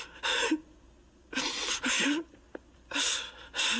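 A young man sobbing hard: gasping, choked breaths and cries coming in pairs, about three pairs in the span.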